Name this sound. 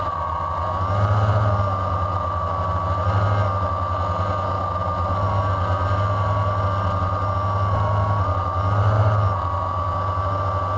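model aircraft engine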